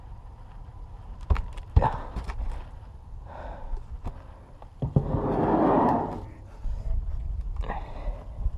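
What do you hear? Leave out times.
Handling noises: scattered knocks and clicks as large glass jars are lifted, set down and carried out through a window.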